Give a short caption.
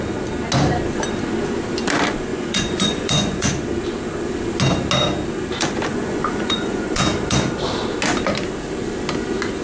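Heavy Chinese cleaver chopping and cracking crab claws and shell on a thick wooden chopping block: sharp, irregular chops, sometimes several in quick succession.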